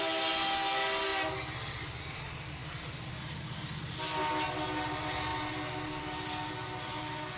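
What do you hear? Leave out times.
BNSF diesel freight locomotive's multi-note air horn.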